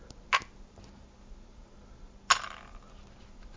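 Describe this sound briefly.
Light hard clicks and taps as small circuit boards of a DJI O3 Air Unit are set down one at a time on a metal pocket scale's weighing platform, about five in all.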